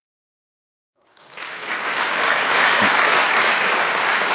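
Silence, then an audience applauding, the clapping fading in a little over a second in and holding steady.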